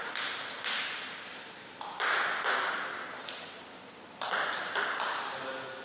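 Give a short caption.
Table tennis ball being hit back and forth, ticking off the rackets and the table in fast exchanges. The play comes in three runs of quick strikes with short pauses between them, and a few short high squeaks.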